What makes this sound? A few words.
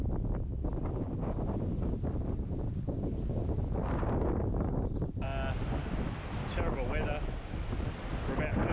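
wind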